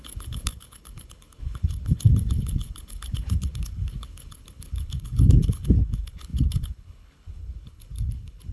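Manual hand hair clipper clicking rapidly as its handles are squeezed and its blades cut through hair, several clicks a second, thinning out near the end. Irregular low rumbles swell and fade underneath and are louder than the clicking.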